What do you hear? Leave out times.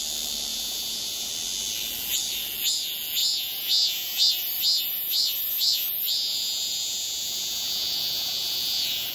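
Cicada singing close by.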